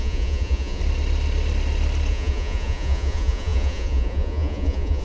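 Motorcycle engines idling, a steady low rumble.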